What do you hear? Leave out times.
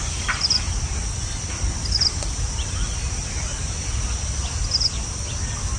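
Insects droning steadily, high-pitched.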